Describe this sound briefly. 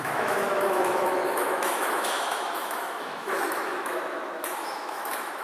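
Table tennis ball clicking repeatedly off the bats and the table during a rally.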